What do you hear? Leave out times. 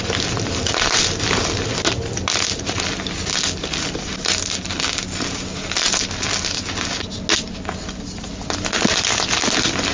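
Blocks of white gym chalk crushed and snapped apart by hand in a bed of loose chalk powder: irregular dry crunches and sharp snaps, with soft crumbling between them.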